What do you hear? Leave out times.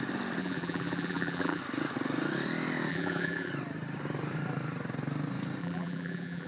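Several motocross bike engines running together, idling with the revs rising and falling as riders pull away.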